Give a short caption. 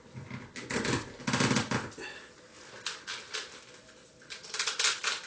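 Hard plastic clicking and rattling as a sixth-scale action figure is handled and its head pulled off and swapped, in several short flurries of rapid clicks.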